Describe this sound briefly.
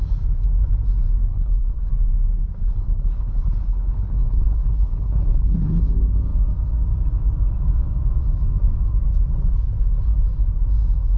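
Steady low engine and road rumble heard inside the cabin of a 2012 Renault Sandero Stepway with a 1.6-litre engine, creeping along in heavy traffic.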